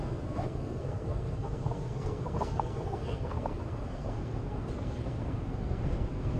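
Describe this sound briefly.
Jet aircraft passing overhead: a steady, continuous low rumble, mixed with wind on the microphone.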